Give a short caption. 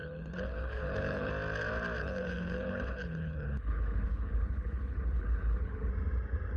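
Honda CRF1000L Africa Twin's 998 cc parallel-twin engine revving up and down through the gears while ridden off-road, with gravel and wind noise under it. The sound changes abruptly several times at edits between onboard camera shots.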